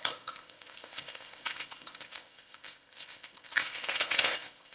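Clear plastic bag around a stack of comic books crinkling as it is handled and slit open with a dull box cutter, with two louder ripping stretches of the plastic near the end.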